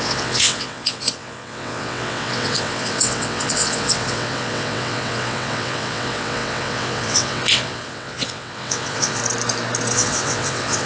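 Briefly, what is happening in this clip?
Small gold-tone metal photo lockets being handled: light metallic ticks and clinks.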